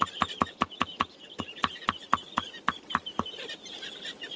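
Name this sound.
bamboo work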